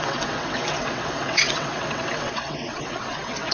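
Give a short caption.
Kitchen serving sounds: broth being ladled from a steel stockpot into a bowl over a steady background hiss, with a few sharp clinks of a metal ladle on pot and dishes.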